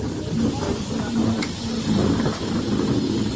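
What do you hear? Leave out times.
Pannier tank steam locomotive hissing steam as it moves slowly past.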